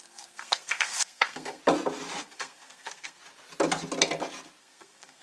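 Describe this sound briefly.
Wooden parts of a box bellows being handled and fitted: scattered light clicks and taps of wood on wood.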